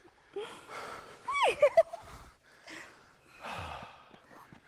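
A person breathing hard and gasping after a climb, with a short falling vocal sound about one and a half seconds in.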